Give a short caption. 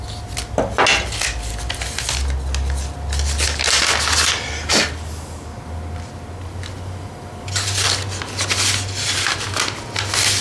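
Paper rustling and crinkling in irregular bursts as an envelope is slit open with a knife and a folded letter is pulled out and unfolded by hand.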